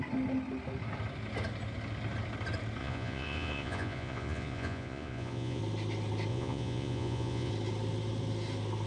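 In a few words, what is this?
backhoe engine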